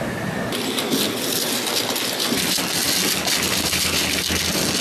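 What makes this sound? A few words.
cling wrap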